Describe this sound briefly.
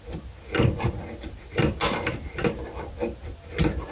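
1940s Peter Pan Model 1 sewing machine stitching slowly through fabric, giving faint, irregular clicks as the needle mechanism cycles.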